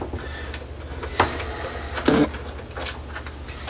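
A few separate clicks and one duller knock of small parts handled on a projector's plastic housing: the lamp-cover screw being taken out and the cover and screwdriver handled.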